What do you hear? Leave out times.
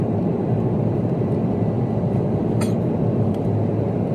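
Jet airliner cabin noise during the takeoff run, liftoff and initial climb.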